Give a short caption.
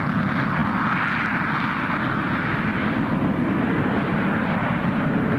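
Jet engines of Canadian CF-18 Hornet fighters.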